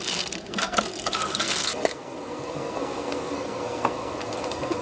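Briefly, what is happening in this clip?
Kitchen prep sounds: a bag of dry pancake mix rustling and pouring, with scattered clicks and knocks.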